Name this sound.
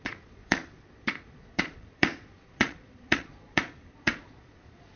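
lamp switch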